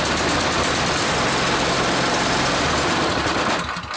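Small single-cylinder snowblower engine running with no muffler fitted, loud and steady, then dying away about four seconds in. It will not keep running even after its carburettor was cleaned.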